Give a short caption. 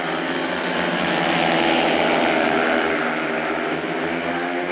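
Four 500 cc single-cylinder speedway motorcycles racing together at high revs as a pack.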